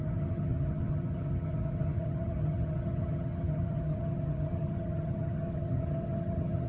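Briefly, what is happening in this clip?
Boeing 787-8 cabin noise in the climb after takeoff: a steady, loud low rumble of engines and airflow, with a steady whine that edges slightly upward in pitch.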